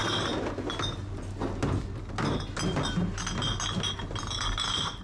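Empty glass beer and soju bottles clinking against one another as they are lifted out of a plastic crate and sorted, with repeated sharp glassy clinks and ringing.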